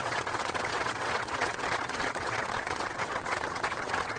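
Crowd applauding: many people clapping in a dense, steady patter.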